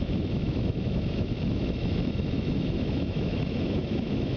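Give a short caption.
Wind buffeting a moving camera's microphone at speed on a fast bicycle descent: a steady low rumble of rushing air that does not let up.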